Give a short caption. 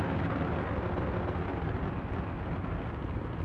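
Falcon 9 rocket's first stage, its nine Merlin engines at full thrust shortly after liftoff, as a deep, steady rumbling rush that slowly fades and loses its top end as the rocket climbs away.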